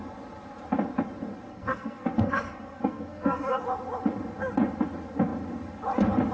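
Distant fireworks display: an irregular string of bangs and pops with short echoing tails, the loudest cracks about two seconds in and again near the end.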